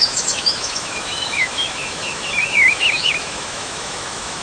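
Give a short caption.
Chukar partridge calling.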